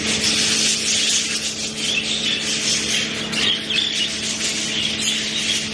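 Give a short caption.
A flock of budgerigars chattering and warbling continuously in dense, overlapping high chirps, over a steady low hum.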